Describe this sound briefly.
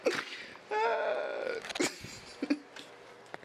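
A person's vocal outbursts rather than words: short, sharp breathy bursts and one drawn-out wail falling in pitch, with a few small clicks between them.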